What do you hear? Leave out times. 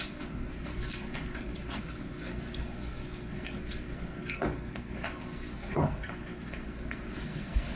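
Eating sounds at a meal: a metal spoon and tableware clinking and knocking against bowls, with chewing. Scattered short clicks.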